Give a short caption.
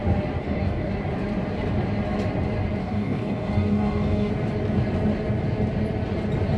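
Manx Electric Railway tram 20 running along the line, heard from inside its wooden saloon: a steady rumble and hum with frequent clicks from the wheels over the rail joints.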